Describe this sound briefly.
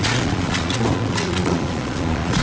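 Scattered clicks and clatter of plastic clamshell containers being handled and snapped shut as rotisserie chickens are packed.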